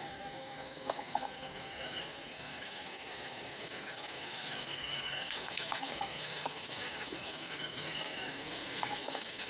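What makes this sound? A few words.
insects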